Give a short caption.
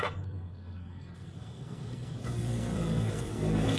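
A spatula scraping and clinking against a metal wok in quick, irregular strokes as the food is stirred, over a steady low hum.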